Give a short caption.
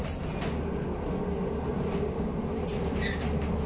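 Passenger train running at speed, heard from inside the carriage: a steady low rumble from the running gear, with short sharp clicks and rattles scattered throughout.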